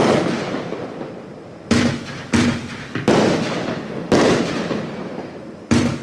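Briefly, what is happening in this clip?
Black Cat 'Pink' multi-shot fireworks cake firing.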